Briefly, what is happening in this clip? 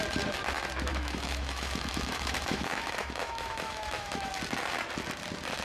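A multi-shot fireworks cake firing at ground level, sending up a rapid, uneven run of pops and crackles.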